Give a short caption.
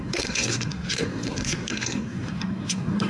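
Small steel parts clicking and clinking against each other as a gear and its fittings are worked onto the lead-screw shaft inside a lathe's two-speed tailstock gearbox.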